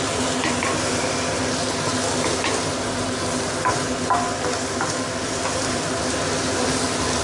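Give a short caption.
Chicken and potatoes in curry paste sizzling steadily in a stainless steel wok over high heat while being stirred with a wooden spatula, with a few knocks and scrapes of the spatula against the pan.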